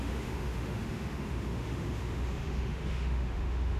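Road traffic noise: a steady low rumble, with motorcycles passing.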